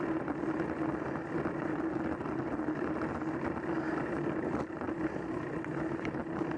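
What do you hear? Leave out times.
Road bike riding on a tarmac lane, heard through a camera mounted on the bike: a steady rumble of tyre and road vibration with wind on the microphone, and frequent small knocks and rattles from the mount over bumps.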